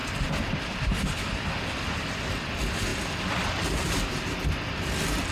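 Bubble wrap and plastic wrapping rustling and crinkling in short, scattered bursts as hands pull a wrapped helmet out of a cardboard box.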